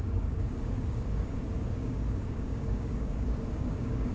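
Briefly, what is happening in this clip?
A State Railway of Thailand rapid train rolling slowly into a station, heard from an open carriage window: a steady low rumble of the carriage running on the track.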